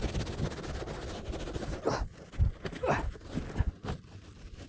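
Plastic wrapping and packing rustling and scraping as a heavy equatorial telescope mount is hauled out of its shipping box, then a few strained breaths of effort and a soft knock about two and a half seconds in.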